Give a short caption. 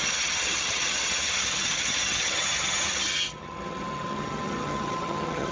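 Quincy 50 hp rotary screw air compressor running.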